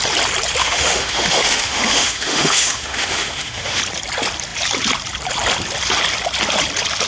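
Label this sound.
water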